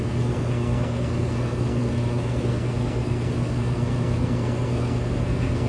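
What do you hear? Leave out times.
Brastemp BWK14 14 kg top-load washing machine in its spin cycle, the basket of jeans spinning at a steady speed with a steady, even motor hum.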